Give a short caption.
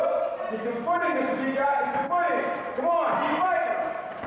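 Raised voices of onlookers shouting and cheering during a sparring bout, high-pitched and unintelligible, with a few thumps of blows or feet on the mat.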